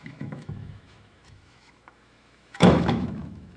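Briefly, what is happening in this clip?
Split firewood being laid piece by piece onto a metal fireplace grate.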